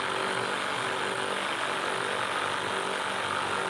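ACDelco cordless electric ratchet running steadily under power, tightening a fastener on the intake.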